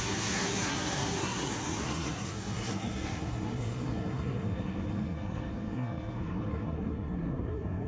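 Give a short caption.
Stratos III hybrid rocket motor firing at launch: a loud, steady, deep rumble.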